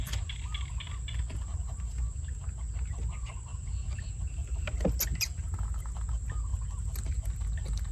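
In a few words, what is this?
animal calls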